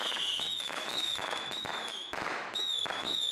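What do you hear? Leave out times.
Original 'Spanish Storm' 750-shot whistle cake firing very fast: shrill whistles one after another with barely a gap, each sliding down in pitch, over a rapid string of bangs from the shots.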